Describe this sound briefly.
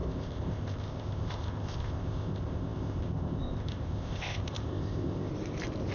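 A steady low engine rumble.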